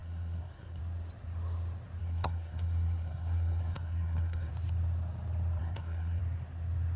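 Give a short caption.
Long freight train of hopper wagons passing in the distance.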